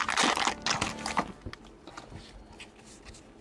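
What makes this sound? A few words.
card pack wrapper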